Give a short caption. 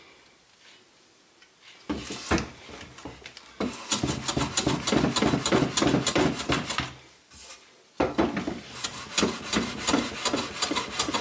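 Metal hand plane cutting shavings from the edge of a wooden frame piece in quick repeated strokes, in two spells with a short pause between them.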